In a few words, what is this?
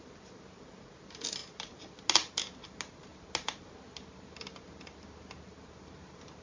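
metal parts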